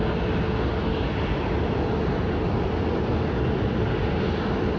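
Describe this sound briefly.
Jet engines of a Boeing 737 airliner at low power, a steady loud roar with a held mid-pitched hum, as the aircraft slows on the runway and taxis.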